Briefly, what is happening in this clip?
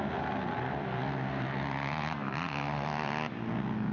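Several racing quad (ATV) engines revving hard and easing off as the quads race around a dirt motocross track, many rising and falling engine pitches overlapping.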